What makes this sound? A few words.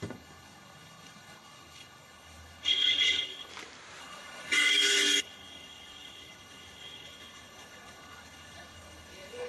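vehicle horn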